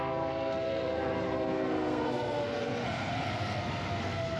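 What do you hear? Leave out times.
A Union Pacific diesel locomotive's air horn sounds the grade-crossing signal (long, long, short, long) as the train approaches at speed. The pitch of the last blast falls as the locomotive passes, and the rumble of the train grows loud. A steady high ringing tone runs underneath until the horn takes over.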